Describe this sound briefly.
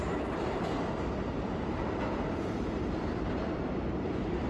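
New York City subway train running through the station, with steady wheel and rail noise and some squeal.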